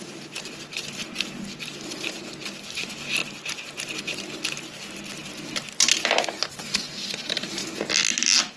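Small metallic clicks and scrapes as a gloved hand turns the nut off a toilet's floor bolt and slides off its washers. There are two louder scrapes, about five and a half and eight seconds in.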